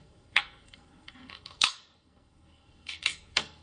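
Boiled Dungeness crab shell cracked and snapped apart by hand: several sharp cracks, the loudest a little before two seconds in and a quick run of three near the end.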